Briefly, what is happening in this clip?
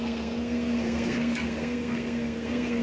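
John Deere 200D LC tracked excavator's diesel engine and hydraulics running steadily at working speed, a constant droning hum, with a few knocks from the work.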